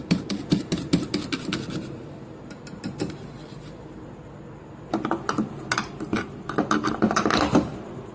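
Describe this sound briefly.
Metal spoon beating and stirring yogurt in a plastic bowl: quick, rapid scraping and tapping strokes in two long runs.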